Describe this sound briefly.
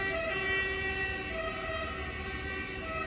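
SNCF TGV high-speed train rolling slowly into the station, with a steady whine of several high tones over a low rumble.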